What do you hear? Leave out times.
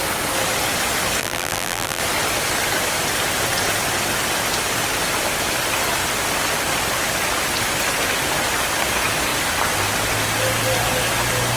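A steady, even hiss with no clear events.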